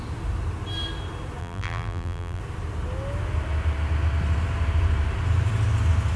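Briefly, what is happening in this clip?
Low rumbling background noise picked up by an open microphone on a video call.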